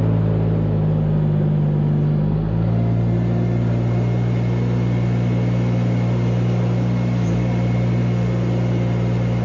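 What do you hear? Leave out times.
Engine of a small farm loader running steadily while it pushes a manure scraper along the barn floor.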